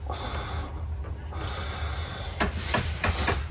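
Two breathy exhalations, then a few short crackles and rustles as a gauze compress is pulled off a cut on the shin. The compress has stuck to the wound, and pulling it off opens the cut again.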